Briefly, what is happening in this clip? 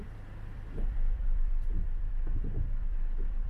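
Car interior in heavy rain: rain on the car with a low engine and road rumble and a few scattered knocks while the car waits at a light.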